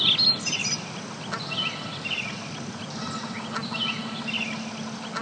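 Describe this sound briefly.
Small birds chirping in quick repeated notes.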